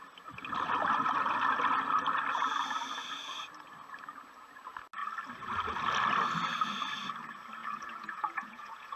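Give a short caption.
Underwater scuba breathing.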